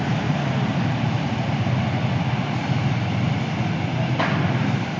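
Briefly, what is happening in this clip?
Steady hum of city street traffic, recorded on a smartphone's built-in microphone.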